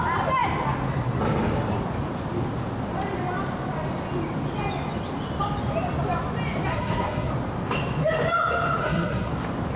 This place will be (most probably) soon destroyed. The real estate developer Matexi plans to build luxury housing on an area of more than 2 hectares of green space in the heart of the city of Liege.
In the meantime, kids are playing around, they imagine some stories and some souls in the building.
(we were recording from the window and they were in the grass below)
Wallonie, België / Belgique / Belgien, 7 July, 16:54